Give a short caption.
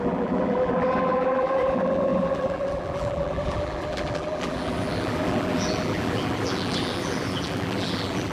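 A metro train running in the tunnel below.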